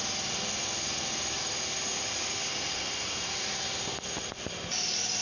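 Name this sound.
machinery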